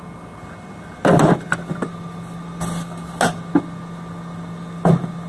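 Hard plastic knocks and clicks as the side filament-compartment cover of a FlashForge Adventurer 3 is pulled off and the filament spool is handled. A loud cluster of knocks comes about a second in, a short scrape follows, and several sharp single clicks come later, over a low steady hum.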